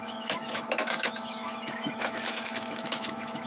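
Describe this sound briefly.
Packaged snacks and containers being handled at a kitchen pantry: scattered clicks, light knocks and packaging crinkles.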